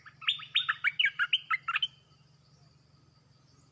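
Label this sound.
bulbul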